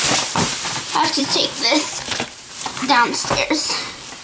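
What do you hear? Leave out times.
Plastic shopping bags rustling and crinkling as items are handled and dug through, with small knocks and short mumbled bits of voice between.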